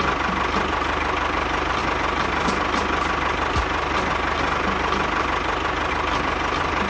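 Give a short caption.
Mini DIY toy tractor's engine sound running steadily, with a fast, even chugging pulse and a constant hum.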